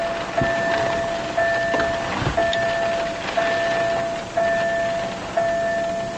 Soundscapes > Indoors
Car Ride 2
Old recording, made probably with phone, during one of many 2015's car rides. This ride took place on a rainy evening and started at a railroad crossing.
car, engine, railroad, rain, ride, train